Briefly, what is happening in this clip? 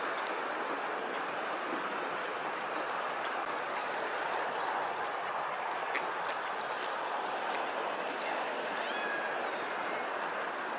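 Steady rush of moving water.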